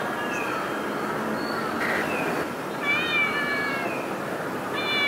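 A cat meowing faintly, several short calls: a brief one just after the start, a longer one about three seconds in and another near the end.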